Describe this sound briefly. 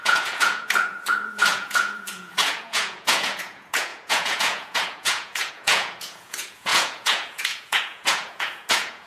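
A small percussion ensemble striking round discs laid on a hard floor in a steady rhythm.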